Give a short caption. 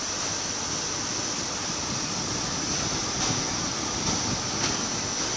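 Steady rushing noise inside a moving car's cabin: road and wind noise.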